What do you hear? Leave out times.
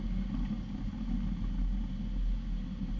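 4x4 off-road vehicle driving slowly along a gravel forest track: a steady low rumble of engine and tyres, picked up by a camera on the bonnet.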